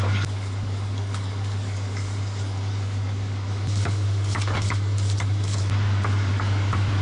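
A loud, steady low hum with scattered clicks and clinks of kitchen utensils and dishes during cooking. The clicks come more often from about four seconds in.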